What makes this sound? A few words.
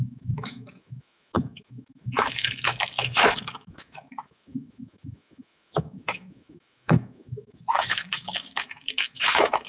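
card pack wrapper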